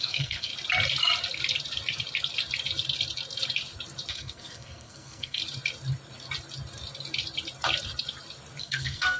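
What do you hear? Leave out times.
Paneer shallow-frying in hot mustard oil in a metal pan: a steady sizzle with crackling spatters.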